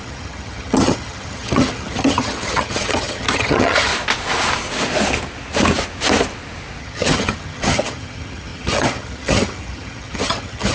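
Laundry basket and clothes being handled: a string of short, irregular rustling and brushing sounds, about one or two a second, some sharper than others.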